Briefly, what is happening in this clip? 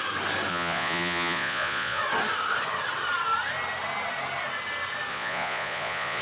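WLtoys V333 quadcopter's electric motors and propellers revving up and down several times.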